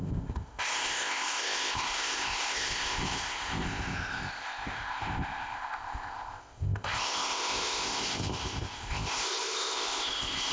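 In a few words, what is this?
electric chainsaw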